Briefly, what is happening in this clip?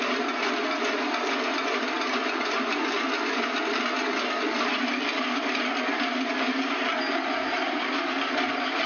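Many large cowbells (cencerros) clanging together in a dense, unbroken din, without let-up.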